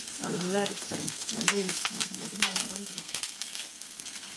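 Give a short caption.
Nethili anchovies shallow-frying in oil in a pan: steady sizzling and crackling, with spatula scrapes and clicks as they are stirred and turned. The fish are frying slowly on a low flame until crisp.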